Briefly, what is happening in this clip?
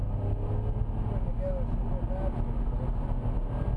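BMW Z4 M Coupe's 3.2-litre straight-six heard from inside the cabin under hard driving on track. The engine note climbs in pitch again and again and drops back between climbs, over steady road and wind noise.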